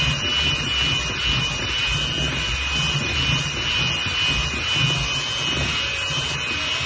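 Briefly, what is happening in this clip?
Electric mixer running steadily at speed, its two wire beaters churning egg-yolk batter in a glass bowl, with a constant high motor whine over a low pulsing hum.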